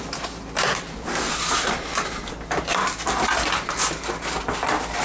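Cardboard packaging of a Schluter Kerdi-Shower foam shower pan being opened and handled, with scraping and crinkling broken by several sharp knocks.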